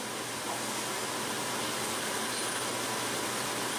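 Steady, even hiss of room noise in the pause between sentences, with no clear events.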